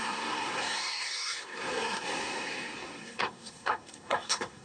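Bandsaw cutting through a small wooden drawer blank, a steady run that stops about three seconds in. Then five sharp wooden knocks as the cut pieces are handled and set down on a workbench.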